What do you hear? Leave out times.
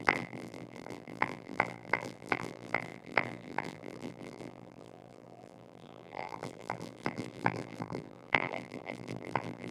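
Stone roller pounding and grinding roasted cumin seeds and dried red chilli on a sil-batta grinding stone.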